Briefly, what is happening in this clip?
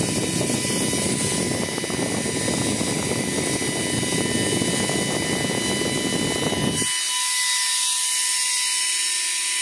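AVC DFTA0456B2U 12 V ball-bearing fan switched on with a couple of clicks, spinning up with a rising whine that settles into a steady high whine.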